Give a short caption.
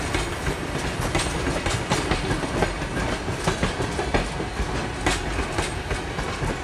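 A locomotive-hauled passenger train rolling past, wheels clattering rapidly over rail joints under a steady rumble of the passing coaches. A few brief high-pitched tones cut through.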